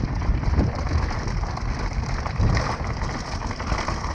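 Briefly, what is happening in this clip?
Bike ridden fast down a rocky dirt forest trail, heard from a rider-mounted camera. Wind buffets the microphone, tyres rumble over dirt and stones, and the bike rattles with sharp knocks over bumps.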